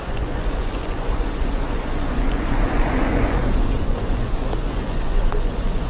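Wind rumbling on a bicycle-mounted action camera's microphone while riding, with a passing car's noise swelling and fading about two and a half seconds in.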